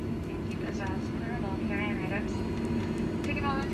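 A cabin PA announcement in a jet airliner's cabin, over the steady low rumble of the plane taxiing. The talking comes in two stretches, about a second in and again near the end.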